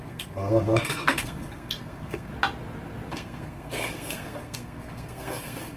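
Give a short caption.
Spoon and chopsticks clinking against soup bowls in scattered light clicks while two people eat.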